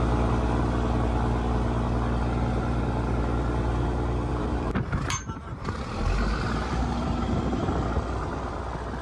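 Fishing trawler's engine running with a steady hum. There is a sudden break about five seconds in, after which the engine continues, rougher and noisier.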